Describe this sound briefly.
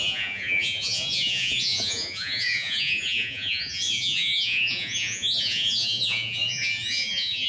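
Many caged songbirds singing at once, a dense, unbroken chorus of overlapping rapid chirps and trills.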